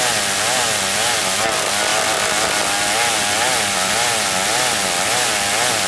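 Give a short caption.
Old two-stroke chainsaw running under load as it rips lengthwise along a log of hard marsawa batu wood. The engine note runs continuously, its pitch wavering rapidly up and down throughout the cut.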